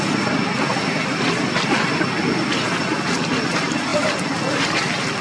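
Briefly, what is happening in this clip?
Indistinct background voices of people talking over steady outdoor noise, with a thin, high, steady whine.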